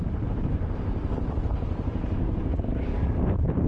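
Dirt bike engine running steadily as the bike is ridden along a rough forest track.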